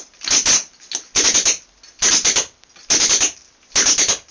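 Tap shoes' metal taps striking a wooden floor in quick clusters of three or four sharp clicks, six times at a steady pace of about one a second: repeated tap ripples, each finishing with a heel beat.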